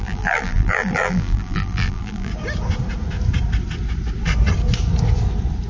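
Muzzled German Shepherd barking and yelping: a few sharp barks in the first second and a half, then fainter short yelps. The dog is worked up, with its hackles raised, in an aggression case.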